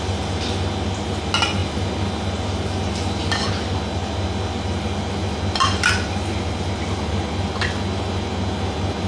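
A metal spoon clinking against metal cookware while rice is spooned into an aluminium pot. There are about five separate sharp clinks a second or two apart, the loudest pair about five and a half seconds in, over a steady low hum.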